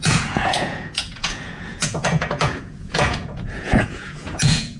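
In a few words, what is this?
torque wrench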